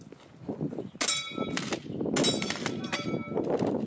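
Airsoft shotgun shots at steel plate targets, the plates clanging and ringing as they are hit. After a quieter first second come several sharp reports in quick succession, some with a lingering metallic ring.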